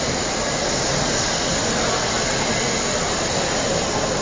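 Steady hubbub of a walking crowd in a large hard-floored hall: indistinct murmur and movement under an even hiss.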